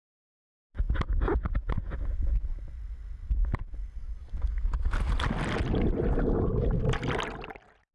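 Water sloshing and splashing around a wide-angle action camera at the surface beside a boat, with sharp knocks from the camera being handled and a strong low rumble. It starts after about a second of silence, grows busiest in the middle, and cuts out briefly near the end.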